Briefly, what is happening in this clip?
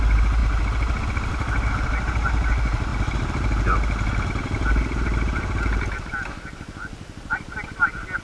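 Dirt bike engine running at low speed, heard through a helmet-mounted camera.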